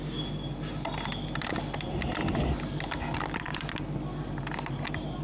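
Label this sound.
test equipment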